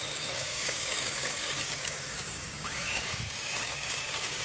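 Electric stand mixer running steadily, its beater churning brownie batter as an egg is beaten in.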